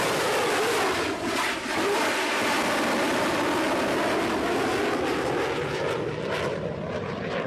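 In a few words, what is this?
jet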